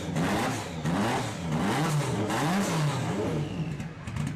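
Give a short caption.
Lancia Delta S4 rally car's engine running and being revved repeatedly in quick blips. Between the blips it holds spells of steady, raised idle.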